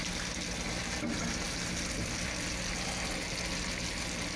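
Creamed spinach simmering and sizzling softly in a nonstick skillet, over a steady low hum, with a few faint clicks, the clearest about a second in.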